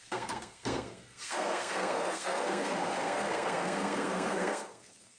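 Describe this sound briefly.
Water jet from a hose spray nozzle hissing against a screen-printing screen, washing the unexposed emulsion out of the stencil.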